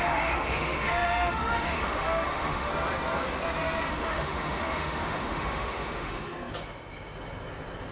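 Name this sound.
train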